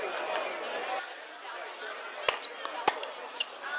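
Tennis ball hits as a point gets under way: two sharp pops about two and a half and three seconds in, then a fainter one, over a background of voices from players and spectators.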